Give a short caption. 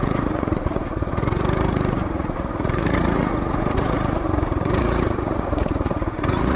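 Trailmaster MB200 minibike's small single-cylinder engine running steadily as the bike is ridden along a trail.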